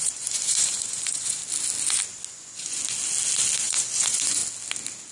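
Small plastic zip-lock bag of glitter handled in the fingers, giving faint, scattered crinkles and crackles.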